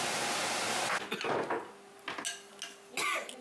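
A steady hiss, then from about a second in, a few light clinks and short knocks of a spoon and ceramic dishes at a table.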